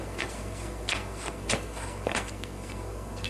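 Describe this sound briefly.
Deck of cards being shuffled by hand: a string of short, irregular snaps and flicks of card edges, about a dozen in all.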